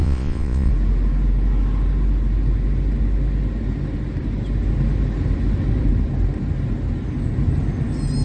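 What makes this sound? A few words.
car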